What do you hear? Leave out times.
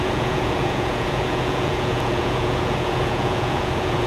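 Steady machine hum: a low drone with a faint steady tone above it, unchanging throughout.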